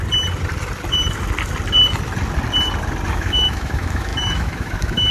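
A 1992 Nissan Atlas small fire truck's reversing alarm beeping evenly, about seven short high beeps, one every 0.8 seconds, over the truck's low engine running as it backs up.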